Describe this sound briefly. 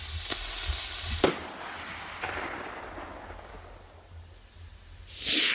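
Patriot stick skyrockets.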